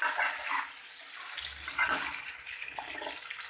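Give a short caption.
A spoon stirring and scraping around a kadai of pickle mixture frying in oil.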